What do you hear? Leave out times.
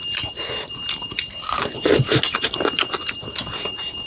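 Close-miked chewing and crunching of smoked duck meat, with many short, sharp crunches and mouth clicks, over a steady high-pitched whine.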